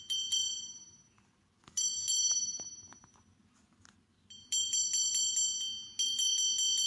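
A small, high-pitched metal bell rung again and again, every strike on the same bright pitch and ringing out briefly. There are a couple of strikes near the start and a few more about two seconds in, then quick runs of rapid strikes from about five seconds on.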